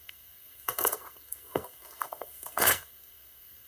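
Handling noise from a loose, thin glass screen protector and the watch being moved in the fingers: a few short clicks and rustles over about two seconds, the loudest near the end.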